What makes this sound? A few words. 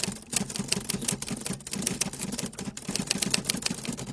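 clicks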